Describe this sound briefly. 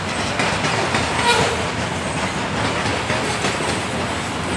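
Freight train of covered hopper cars rolling past, a steady rolling noise of steel wheels on rail with frequent clicks of the wheels over rail joints.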